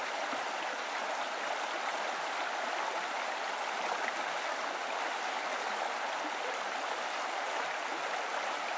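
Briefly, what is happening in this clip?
Shallow stream running over stones and gravel: a steady, even rush of water.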